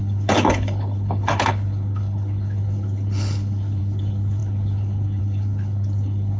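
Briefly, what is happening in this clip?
Water dripping and splashing lightly into a tub.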